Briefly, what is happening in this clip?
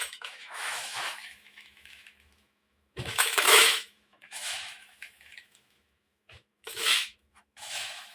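Handfuls of dried corn kernels scooped from a plastic basin and poured into a plastic jar, rattling and pattering against the plastic. There are about six pours with short pauses between them.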